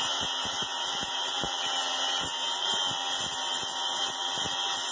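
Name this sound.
angle grinder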